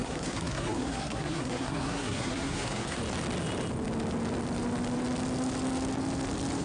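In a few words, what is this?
motorcycle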